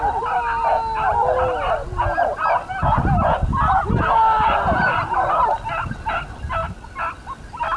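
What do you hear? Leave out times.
A pack of hunting hounds baying during a boar drive, many voices overlapping in a continuous chorus of short calls.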